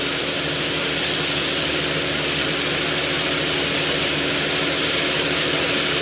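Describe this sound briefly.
Kubota MZ755 tractor's diesel engine running steadily as it works the field, growing slightly louder as it comes closer.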